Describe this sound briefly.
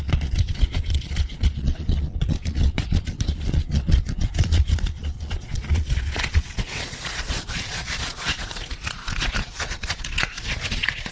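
Gloved hands rubbing fast against each other and along the forearms close to a microphone: a dense run of quick rubbing strokes.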